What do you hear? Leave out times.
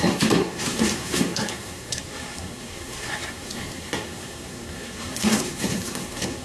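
Bricks being handled and set into a wood stove's firebox.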